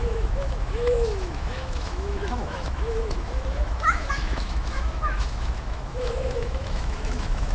Hartley Wintney, Hampshire, UK - Doves fluttering
This recording features a little girl in pink wellies terrorising the doves, followed by me slowly entering into their midst (it was a really big flock) to listen to the beautiful flutterings of their wings. We were right beside a big duck pond and for some reason they suddenly all got spooked, and - as one - lifted off the ground in a huge, wing-beating cloud of birdiness. That is what you can hear in the recording.
21 October 2010, 15:00